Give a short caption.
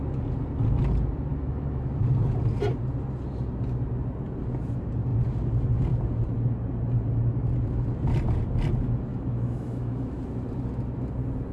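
Car engine and tyre noise heard inside the cabin while driving: a steady low rumble, broken by a few short knocks.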